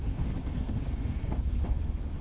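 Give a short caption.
Passenger express hauled by a PKP EP09 electric locomotive rolling past as it runs into a station: a loud steady rumble of coach wheels on the rails with light clicks at the rail joints.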